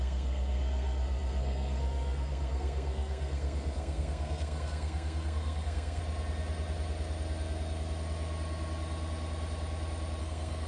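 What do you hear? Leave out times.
Diesel-electric freight locomotive engine working under power.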